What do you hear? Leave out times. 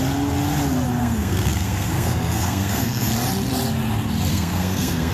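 Engines of several compact demolition-derby cars running together, their pitch rising and falling over and over as the drivers rev up and back off. Underneath is a steady low rumble.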